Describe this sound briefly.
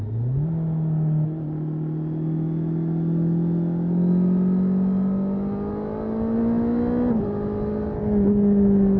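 Honda CBR650R's inline-four engine under way, heard from the rider's seat: it pulls up in revs and drops pitch suddenly several times as it shifts up.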